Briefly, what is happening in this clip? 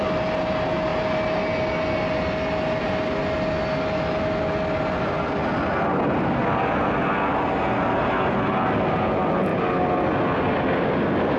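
Boeing 737-800 taking off, its CFM56 jet engines at take-off power: a steady rumble with a held whine.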